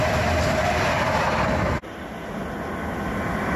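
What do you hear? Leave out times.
Passenger trains running past on the line below, in three clips that cut off abruptly.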